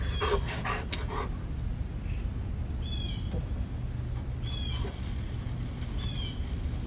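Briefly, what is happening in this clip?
A dog panting, in quick steady breaths.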